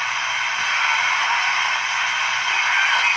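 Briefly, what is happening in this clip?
Hallicrafters S-38 shortwave receiver's loudspeaker giving a steady hiss of band static while the tuning knob is turned between stations.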